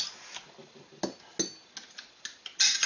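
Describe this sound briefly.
Metal clicks and clatter from an AR-15 rifle being handled on a workbench: a few sharp clicks.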